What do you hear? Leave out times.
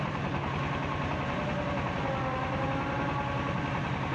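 Engine-driven mobile rice mill running steadily while milling paddy into rice.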